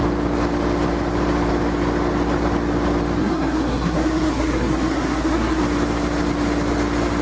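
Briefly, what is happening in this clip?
A large engine running steadily.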